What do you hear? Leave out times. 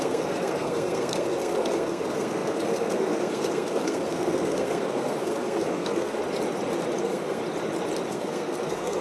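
Rain falling on a corrugated metal roof, a steady dense patter.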